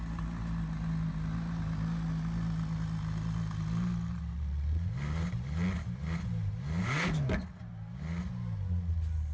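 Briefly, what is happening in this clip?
Ferrari LaFerrari's V12 engine idling steadily.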